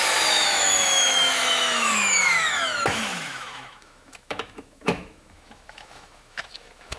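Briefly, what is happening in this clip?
Ridgid ProPress battery press tool crimping a copper press fitting: the motor whines and drops in pitch as the jaws close under load, ending in a sharp click.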